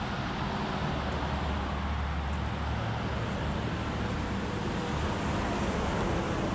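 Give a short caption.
Outdoor air-conditioning condensing unit running: a steady fan and compressor hum with a low drone.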